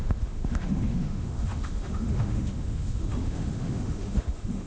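Wind buffeting the camera's microphone on an open boat at sea: a steady low rumble, with a few faint light knocks.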